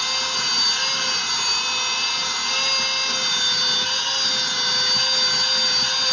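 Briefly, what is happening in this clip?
Handheld cordless mini vacuum cleaner running steadily at full power: a loud, high-pitched motor whine over a rushing of air, its nozzle passed over a T-shirt.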